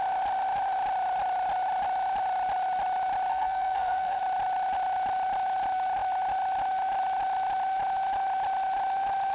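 A steady, high-pitched electrical whine over hiss, wavering only slightly in pitch, picked up by a sewer inspection camera system's audio.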